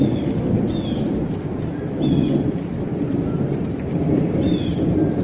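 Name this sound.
thunder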